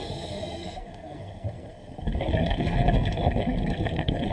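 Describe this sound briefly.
Scuba diver breathing through a regulator underwater.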